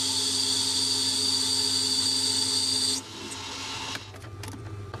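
Metal lathe running and turning a brass guide roller, with a steady high-pitched whine. The whine cuts off suddenly a little after three seconds and the chuck runs on more quietly, with a few light clicks near the end.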